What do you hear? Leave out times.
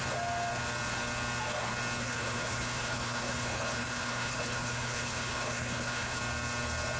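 Steady electrical hum from the onboard equipment of a JR 213 series electric multiple unit standing at the platform before departure.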